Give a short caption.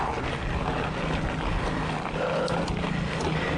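Mountain bike being ridden on a trail: steady low rolling hum with a few short rushes of noise and scattered rattling clicks.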